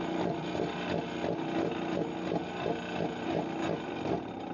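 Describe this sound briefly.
Metal lathe running with a 16-inch wooden disc spinning in its chuck, a steady machine hum.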